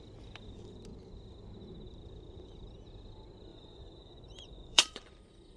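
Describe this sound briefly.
A single shot from a suppressed FX Impact M3 .22 PCP air rifle.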